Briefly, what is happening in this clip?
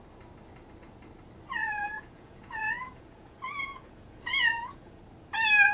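Two cats meowing to each other: one high meow.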